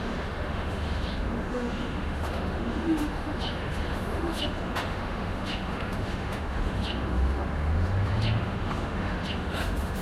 Recording of Blue-and-yellow macaws.
Ara blue et jaune (Ara ararauna)